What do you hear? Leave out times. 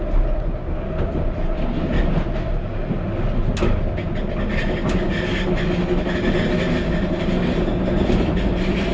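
Alstom Citadis tram heard from inside the car.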